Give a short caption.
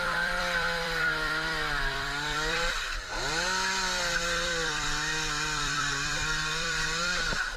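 Two-stroke gas chainsaw cutting through the fibrous frond bases of a Mexican fan palm. Its engine pitch sags and recovers as the chain bites, and the throttle drops back briefly several times between cuts.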